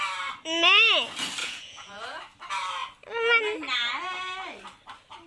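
Chickens calling: hens clucking and a rooster crowing. A loud falling squawk comes about half a second in, and a long crow rises, holds and falls away a little past the middle.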